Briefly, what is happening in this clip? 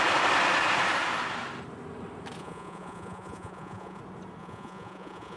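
Freight train of covered sliding-wall wagons rolling past: a steady rattle of wheels on rails.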